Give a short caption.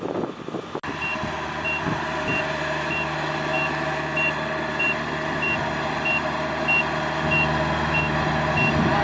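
Kubota DC-70G combine harvester's diesel engine running steadily.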